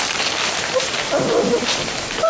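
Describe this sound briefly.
Gordon Setter puppies scrabbling and pawing at newspaper and the wooden edge of their box, a run of clicks, scratches and rustles.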